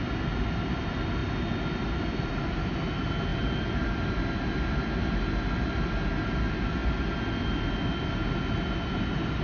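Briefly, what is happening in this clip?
Cabin noise of a Boeing 757-300 with Pratt & Whitney PW2040 turbofans on final approach: a steady rush with faint whining tones that drift in pitch.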